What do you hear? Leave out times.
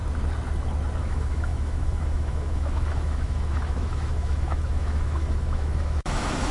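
Water lapping and splashing against the hull of a small sailboat under way, over a steady low rumble.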